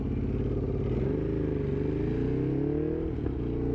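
Motorcycle engine on the move, its note climbing as the throttle opens, with a brief dip about three and a half seconds in, like a gear change, before it climbs again.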